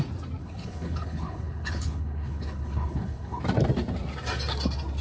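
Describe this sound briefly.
Handling noise from a vintage Bell & Howell movie camera being picked up and turned over, with a few sharp knocks.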